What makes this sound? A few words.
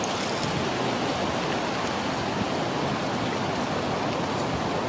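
wind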